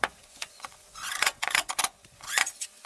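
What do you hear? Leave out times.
Cordless impact driver driving screws into carpeted plywood hatch lids in short bursts, with clicks and knocks of screws and hand handling between.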